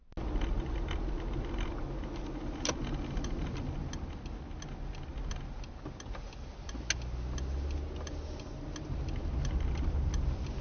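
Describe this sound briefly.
Car driving at low speed, heard from inside the cabin: a steady low rumble of road and engine noise with scattered small clicks and rattles.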